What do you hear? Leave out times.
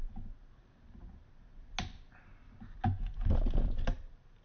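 Clicks and knocks of a PC motherboard being handled and turned over on a silicone work mat.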